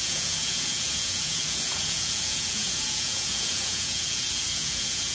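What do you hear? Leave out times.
Steady hiss of compressed air escaping from an epoxy crack-injection port during an air test. Air reaching this port shows that the crack carries air from port to port.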